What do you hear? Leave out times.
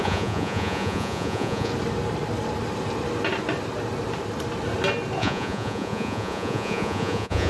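Steel mug and long ladle clinking and scraping against large aluminium cooking pots while liquid is scooped from the pot, with a few sharp metal knocks over a steady background rumble.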